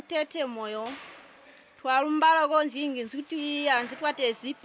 Sebungwe River Mouth, Binga, Zimbabwe - This is an important day for women in fishing...
Fenani Muleya, treasurer, also adds on the importance of the new Association for the women.